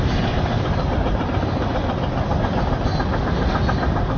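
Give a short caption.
Union Pacific weed sprayer train rolling past close by: a steady rumble and rattle of wheels over the rails.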